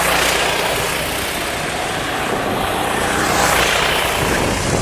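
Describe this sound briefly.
Sodi RT8 rental karts with four-stroke engines passing on a wet track.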